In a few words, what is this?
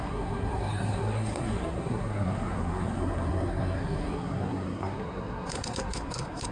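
street ambience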